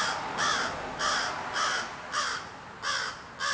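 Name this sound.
crow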